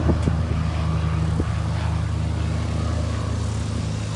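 Cessna 182's six-cylinder piston engine and propeller droning steadily as the plane climbs out after takeoff.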